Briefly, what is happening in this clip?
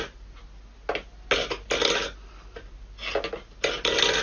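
Steel pet bowls scraping and knocking on a wooden floor in irregular bursts.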